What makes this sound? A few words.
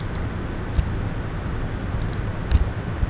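computer mouse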